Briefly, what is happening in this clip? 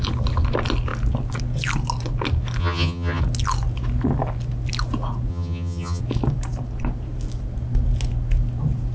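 Close-miked chewing and biting of chocolate mousse cake and ice cream: many irregular mouth clicks and small crunches, over a steady low hum.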